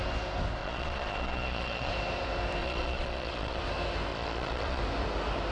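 Diesel-electric freight locomotives led by BNSF 8207, an EMD SD75M, approaching as the train slows: a loud, steady engine roar with a faint high whine over it.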